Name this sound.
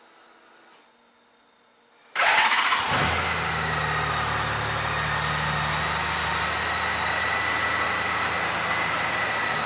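motorcycle engine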